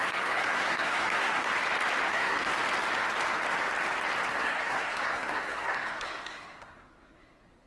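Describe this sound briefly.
Audience applauding.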